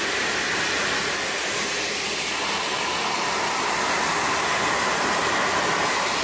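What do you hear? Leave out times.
Kärcher K2 Compact 1400-watt electric pressure washer running steadily, its motor and pump droning under the hiss of the water jet spraying across timber decking to strip green paint.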